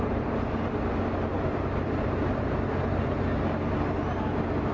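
Steady low drone of ship's machinery: a hum that holds one pitch under a wash of noise, with no change in level.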